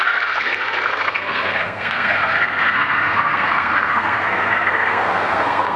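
A car drifting: its engine held at high revs and its tyres skidding sideways on asphalt, a steady, loud roar.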